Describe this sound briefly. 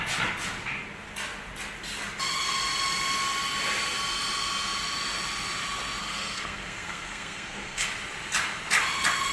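Irregular metal clanks and scrapes from a foundry ladle trolley being pushed on steel floor rails.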